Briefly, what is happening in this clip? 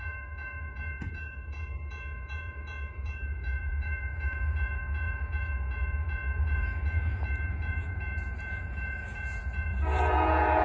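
Diesel freight locomotive's horn sounding a long, steady chord while the train is still in the tunnel, over the low rumble of its engines.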